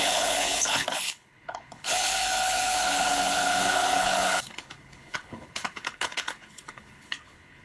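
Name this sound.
drill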